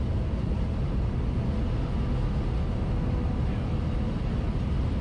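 Single-engine light aircraft heard from inside the cockpit: a steady engine and propeller drone with airflow noise as it descends on approach to land on a grass airstrip.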